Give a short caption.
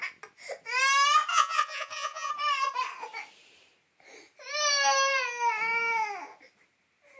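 Baby's loud, high-pitched vocalizing in three long drawn-out calls, the first with a fast quaver and the later two sliding down in pitch at their ends.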